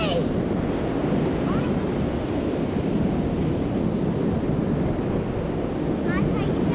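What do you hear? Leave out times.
Steady wind buffeting the microphone over surf breaking on an open ocean beach.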